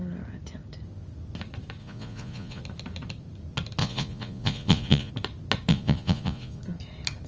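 Light, irregular clicks and taps of small makeup bottles, caps and a brush being handled and set down against a paper plate while foundation is mixed. The clicks grow denser and louder from about halfway through.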